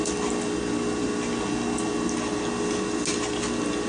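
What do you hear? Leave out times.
Metal spoon clinking and scraping against a ceramic soup bowl in a few sharp, spaced ticks, over a steady hum.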